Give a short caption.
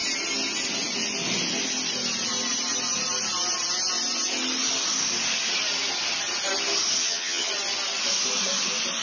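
Small electric angle grinder with an abrasive disc running steadily with a high whine, sanding paint off a steel car hood down to the bare metal.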